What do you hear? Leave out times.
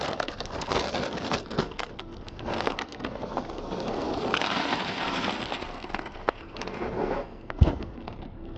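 Crinkling and tearing of a cereal box's plastic liner bag as it is pulled open and handled, with dry cereal rattling into a plastic tub later on.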